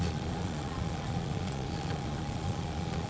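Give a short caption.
A few light clicks and taps as a plastic magnetic contactor is handled and set against a metal mounting plate, over a steady low hum.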